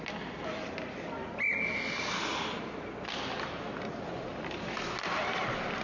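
Ice hockey play: a few sharp clacks of sticks on the puck and ice over background voices. About one and a half seconds in there is a loud, sudden high-pitched note held for about a second.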